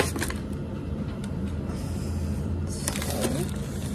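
Small handling noises: a sharp click just after the start, then scattered light clicks and rustles, over a steady low hum.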